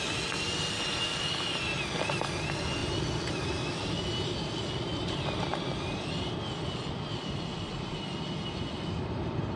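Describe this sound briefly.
Electric motors and gear train of a LEGO Technic Powered Up remote-control car whining steadily as it crawls over rock, the pitch wavering up and down.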